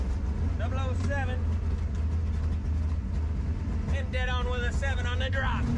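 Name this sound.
race car engine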